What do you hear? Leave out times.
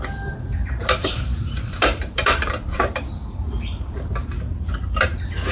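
Metal clanks from a bench vise's sliding T-bar handle knocking against the screw end as the vise screw is turned by hand: about seven separate sharp knocks at uneven intervals, the loudest late on.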